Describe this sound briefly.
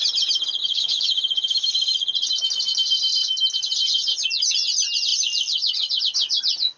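Norwich canary singing.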